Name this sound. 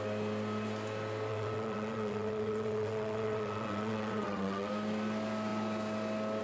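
leaf blower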